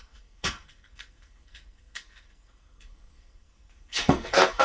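Light scattered clicks and a single sharp knock about a second in, then near the end a loud burst of rattling clatter as a Beyblade spinning top hits and skitters in a plastic stadium.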